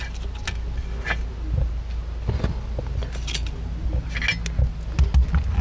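Light, scattered clicks and taps of a small perfboard circuit and solder wire being handled on a hard work surface, with a sharper click about four and a half seconds in.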